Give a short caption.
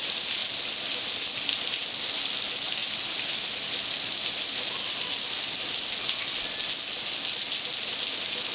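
Heavy rain falling steadily, a dense, even hiss of drops landing on grass and pavement.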